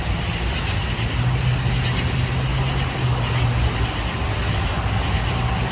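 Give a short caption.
Night insect chorus: a steady high-pitched trill, like crickets, over a low background rumble.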